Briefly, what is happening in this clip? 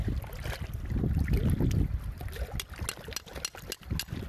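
Metal hook clicking and scraping against a clump of oyster shells as they are pried open.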